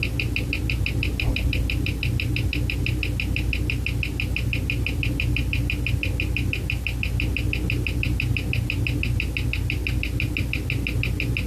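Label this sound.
watch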